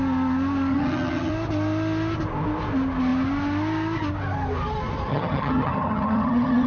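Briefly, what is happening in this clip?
Drift car on track.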